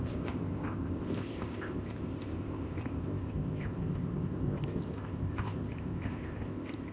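Rottweiler chewing and licking up crumbs of barbecued chicken from the floor: soft, scattered clicks of mouth and teeth over a steady low hum.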